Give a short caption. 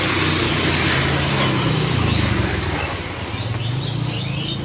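A motor vehicle passes by.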